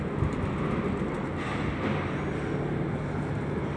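Steady outdoor background noise with no distinct events, a faint even hiss and hum of the open air around the loft.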